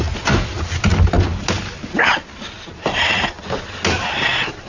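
Knocks and low thumps of people shifting around inside a car to swap seats, mostly in the first second and a half, with a sharp knock about four seconds in and a few brief vocal noises.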